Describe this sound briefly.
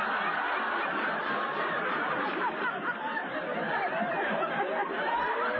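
Studio audience laughing loudly and at length at a punchline, heard on a narrow-band old radio broadcast recording.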